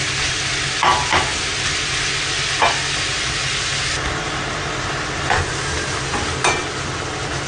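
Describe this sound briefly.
Meat and chopped onion sizzling in a frying pan, a steady hiss, while a spatula stirs them, scraping and clicking against the pan about fifteen times.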